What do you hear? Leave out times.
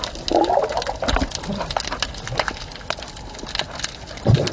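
Underwater ambience: a steady water hiss crowded with many sharp clicks and crackles, with a few brief low hums.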